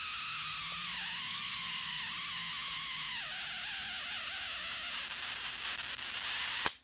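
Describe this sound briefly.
CRT monitor flyback transformer running a high-voltage corona discharge: a steady hiss with a high whistling whine that wavers in pitch.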